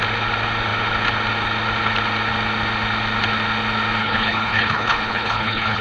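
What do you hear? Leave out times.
Motorcycle engine running steadily at road speed, under a steady rush of wind and road noise.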